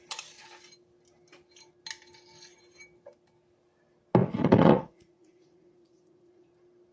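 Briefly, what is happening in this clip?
Metal spoon clinking and scraping against a mixing bowl and a ceramic baking dish while spreading a thick sour cream and Parmesan topping, with a quick run of about ten clinks early and scattered scrapes later.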